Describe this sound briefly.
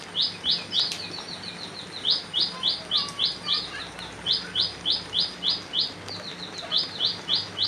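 Light rain falling steadily on standing floodwater and banana leaves, with a few sharp single drips. A bird calls in quick, evenly repeated high notes.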